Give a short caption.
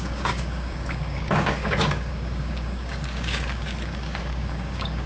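Kitchen knife slicing an onion on a wooden cutting board.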